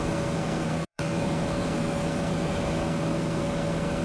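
A 200 cc single-cylinder motorcycle engine running flat out, held steady at high revs in top gear near top speed. The sound cuts out completely for a moment about a second in.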